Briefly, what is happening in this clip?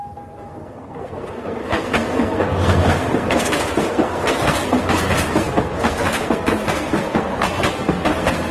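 Battery-powered toy Thomas train running on plastic track: a steady rattle of rapid, regular clicks from its motor, gears and wheels.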